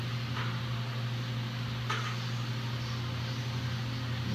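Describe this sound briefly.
Steady low mechanical hum.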